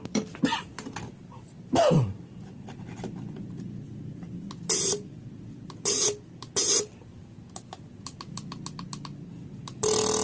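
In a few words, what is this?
fuel injector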